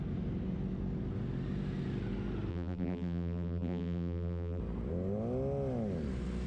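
Several sport motorcycle engines running as the group pulls away, with one engine revving up and dropping back down about four and a half to five and a half seconds in.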